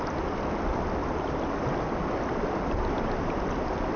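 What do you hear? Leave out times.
Shallow, fast river rushing over rocks in riffles: a steady, even rush of water that does not change.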